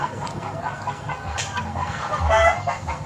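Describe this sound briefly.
Chickens clucking and a rooster crowing.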